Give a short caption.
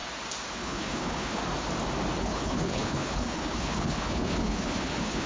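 Heavy thunderstorm downpour, rain pouring steadily with many small drop ticks.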